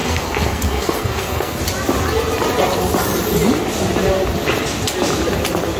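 City street ambience: footsteps on a paved sidewalk with indistinct voices of passers-by.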